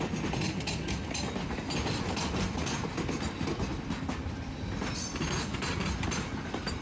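VIA Rail Canada passenger train of stainless-steel cars rolling past: a steady low rumble with irregular clacks as the wheels cross rail joints.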